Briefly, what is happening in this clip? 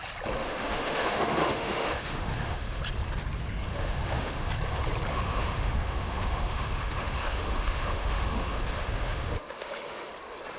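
Muffled underwater water sound with a few faint clicks.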